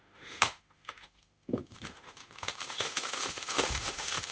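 A sharp tap about half a second in, then from about two seconds in a continuous crinkling and crumpling of plastic wrapping being handled and pulled off a Blu-ray case.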